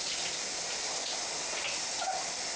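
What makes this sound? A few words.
shower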